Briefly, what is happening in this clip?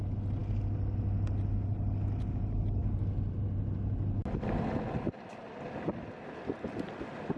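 Road noise inside a moving vehicle: a steady low drone with a constant hum on the paved highway.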